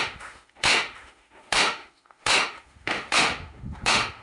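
Revolver fired in a steady string of loud shots, roughly one every 0.8 seconds, each with a short echo.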